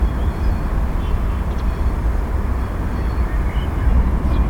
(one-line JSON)
{"title": "Station Praha - Bubny Zátory - Early Evening at the desolated station", "date": "2013-06-28 17:47:00", "description": "Station Praha - Bubny Zátory is the first stop on the Buštěhradská route from Masaryk Station. The tracks lead further to Stromovka park and Kladno and the junction to Holešovice port. the station offers a beautiful view towards the opposite Zizkov hill. The operation of the depot, workshops and shed had to lighten the depot at the Masaryk Station. Capacity of the station was up to 140 cars. In 2000 the operation of the Station was terminated and it will serve as a location for developers projects.", "latitude": "50.10", "longitude": "14.44", "altitude": "193", "timezone": "Europe/Prague"}